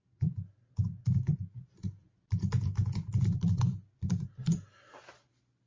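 Computer keyboard typing in quick runs of keystrokes with short pauses between them, stopping about four and a half seconds in.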